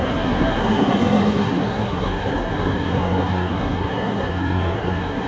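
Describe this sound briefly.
Grand Central Class 180 diesel multiple unit pulling out of the station.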